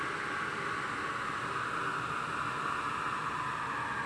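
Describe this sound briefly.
Rover SD1 2300's straight-six engine running under load on a rolling road.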